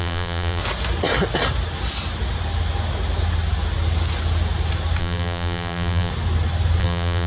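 Outdoor forest ambience: a steady low hum with a few short rising chirps, broken about a second in by two short, sharp sounds close together, then a brief hiss.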